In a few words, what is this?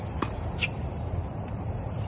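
tennis racket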